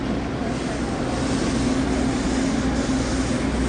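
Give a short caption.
CK124 steam locomotive running slowly into a station.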